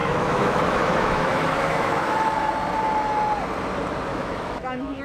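Motor coach driving past close by: a steady rush of engine and tyre noise that stops abruptly about four seconds in.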